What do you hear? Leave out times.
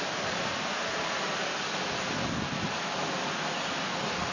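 Tall plunge waterfall falling into its pool: a loud, steady rush of water.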